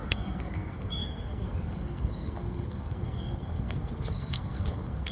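Scottish fold cat chewing and biting at fresh green leaves on a branch: a handful of faint, sharp crunching clicks, spaced irregularly, over a low steady background rumble.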